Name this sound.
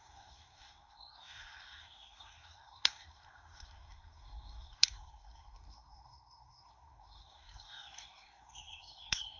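ferro rod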